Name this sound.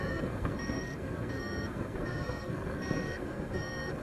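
variometer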